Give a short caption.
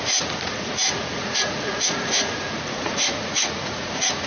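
Big black Christmas beetle hissing while handled.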